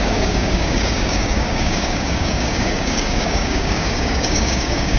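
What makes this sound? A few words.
ambient noise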